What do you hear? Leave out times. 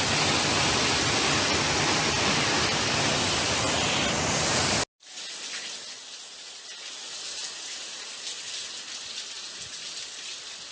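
Rushing floodwater and heavy rain, a loud steady hiss of water noise.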